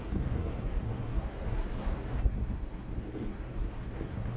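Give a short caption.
Whitewater rapids rushing and churning around an inflatable raft, heard from on board, with wind buffeting the microphone.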